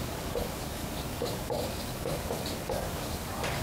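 Dry-erase marker writing on a whiteboard: about six faint, short taps and squeaks at irregular moments as letters are written, the strongest a little under two seconds in.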